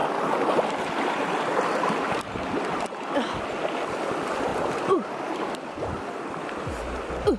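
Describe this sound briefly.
Mountain stream rushing over rocks, a steady wash of water noise.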